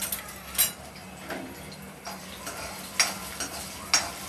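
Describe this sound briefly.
Metal spoon scraping and knocking against a coated kadhai in irregular clicks while stirring chopped ginger and garlic frying in a little oil, over a faint sizzle.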